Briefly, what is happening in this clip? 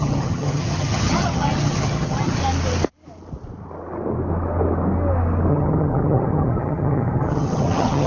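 Boat under way with its outboard running steadily, water rushing and splashing along the bow, and wind buffeting the microphone.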